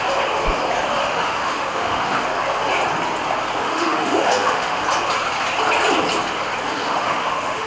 Goslar, Germany - Wasser in Kanal, der in Tunnel verschwindet
vor den Marienfelsen